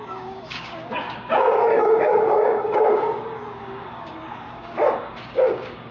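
A dog barking in a shelter kennel: a loud run of barks lasting about a second and a half, then two short single barks about half a second apart near the end.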